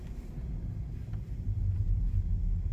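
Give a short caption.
Low rumble of an OBS Chevy Tahoe's engine and drivetrain heard inside the cabin as the truck pulls into a parking space.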